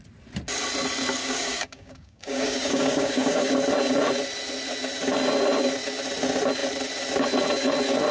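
Power drill spinning in two runs, a short one and then a steady one of about seven seconds, on the rusted bolts of the fuel-pump holder bracket. The bolts won't come out because the thread inside is stripped.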